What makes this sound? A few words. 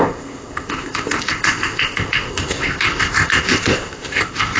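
spoon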